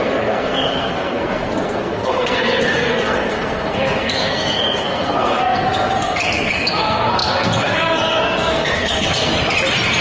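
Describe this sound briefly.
A handball bouncing on a sports-hall floor amid players' shouts, all echoing in a large hall.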